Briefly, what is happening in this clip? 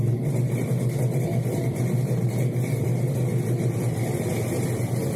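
1998 Jeep Grand Cherokee 5.9 Limited's 5.9-litre Magnum V8 running through a Flowmaster 40 Series Delta Flow muffler, a loud, deep, steady exhaust note.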